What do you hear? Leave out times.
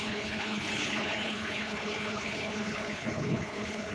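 Loaded iron-ore gondola cars of a freight train rolling past close by at speed: steel wheels running on the rail with a steady hum, and irregular knocks as wheelsets pass.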